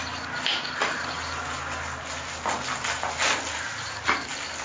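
Thin plastic packaging crinkling and rustling as a new paint roller cover is pulled out of its wrapper and handled, with a few sharper crackles, the loudest near the end.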